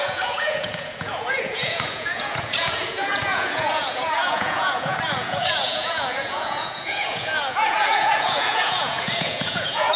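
A basketball dribbled on a hardwood gym floor during play, with voices carrying in a large hall.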